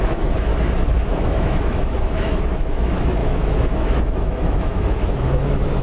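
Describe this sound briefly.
Washington Metro railcar running at speed, heard from inside the car: a steady rumble of wheels on rail.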